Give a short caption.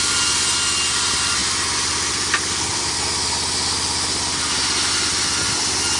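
Large sawmill band saw running, its blade ripping wooden planks lengthwise. It makes a steady machine hum under a continuous hiss.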